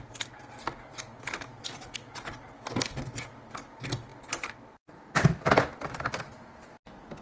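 Plastic food containers being set down one after another into a clear acrylic organizer bin: a quick run of light plastic clicks and taps, with a louder, denser clatter a little past halfway.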